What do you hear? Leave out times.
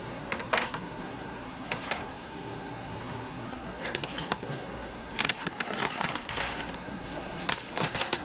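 Scallop shells and raw prawns being set out on a stainless steel tiered serving tray.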